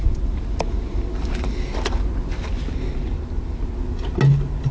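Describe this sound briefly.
Hands working under a car's hood: light clicks and plastic rattles as the oil dipstick goes back in and a fluid reservoir cap is opened.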